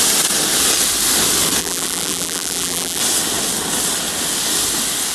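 Merguez sausages sizzling on a charcoal barbecue grill over flaring flames: a steady hiss with faint crackles here and there.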